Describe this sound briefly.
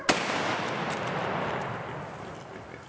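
Bay dogs barking and baying at cornered wild hogs, with hogs squealing among them.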